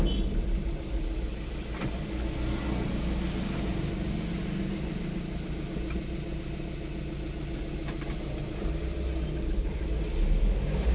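Vehicle engine running and tyre noise on concrete, heard from inside the cab while driving slowly, getting a little louder near the end. A short high beep sounds near the end.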